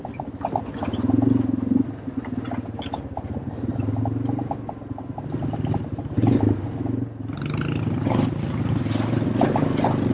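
Small vehicle engine running cold on the choke, its speed rising and falling unevenly, with a brief louder surge about six and a half seconds in.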